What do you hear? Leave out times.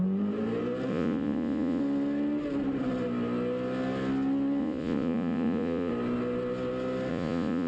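Peugeot 205 Rallye Group A car's four-cylinder engine, heard from inside the cabin.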